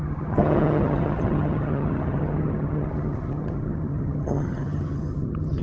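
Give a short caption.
Wind buffeting the microphone outdoors: a steady low rumble.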